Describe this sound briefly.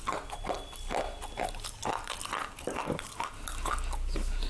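Close-miked biting and chewing of brittle white slate bar: a dense run of sharp, dry crunches and crackles as pieces are bitten off and ground between the teeth.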